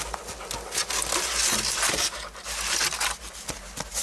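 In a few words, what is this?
rifle shot echo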